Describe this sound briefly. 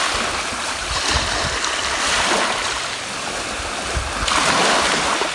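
Small sea waves washing up over a sand-and-pebble beach and draining back.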